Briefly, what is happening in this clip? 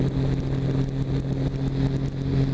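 Weight-shift control trike's engine and pusher propeller running steadily in flight: a constant drone with a strong low hum that holds one pitch throughout.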